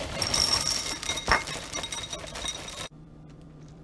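Dry ring cereal poured from the box into a ceramic bowl: a dense rattling clatter with the bowl ringing, which cuts off abruptly about three seconds in.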